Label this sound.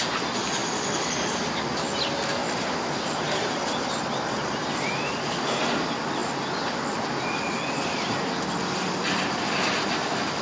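outdoor ambience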